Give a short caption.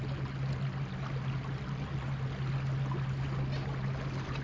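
Fishing kayak moving across a lake.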